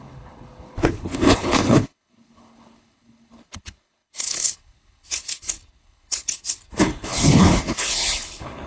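A string of short clicks and crisp handling noises from plastic gadgets, separated by silent gaps. Near the end comes a longer, louder crinkling of a thin plastic bag being pulled off a stack of plastic stools.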